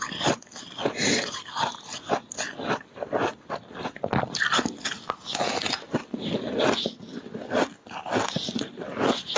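Mouthfuls of freezer frost being bitten and chewed: rapid, irregular crunching of packed ice crystals.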